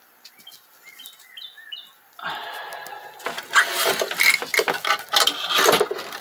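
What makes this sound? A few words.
handling noise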